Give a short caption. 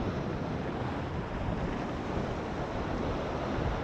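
Ocean surf washing and splashing over jetty rocks close by, with wind buffeting the microphone, steady throughout.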